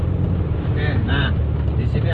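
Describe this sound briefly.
Car engine running with a steady low hum under tyre noise on a wet road, heard from inside the cabin.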